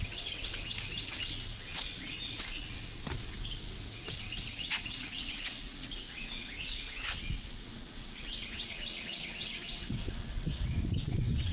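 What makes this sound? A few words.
footsteps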